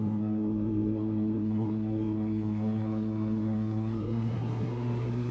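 Sea-Doo jet ski engine running under way at steady throttle, its engine note holding one even pitch.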